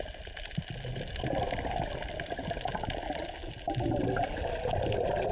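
Sea water sloshing and gurgling right against a camera riding at the water's surface, with small crackling splashes, louder from about one and a half seconds in.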